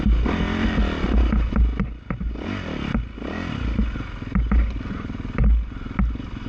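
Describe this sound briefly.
2015 Yamaha YZ450F's single-cylinder four-stroke dirt-bike engine revving up and down in short bursts at low trail speed, with frequent sharp knocks and clatter from the bike banging over rough ground.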